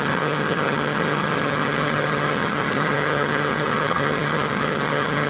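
Handheld gas-canister welding torch burning with a steady flame noise, heating the joint between an iron condenser tube and a copper compressor pipe for brazing.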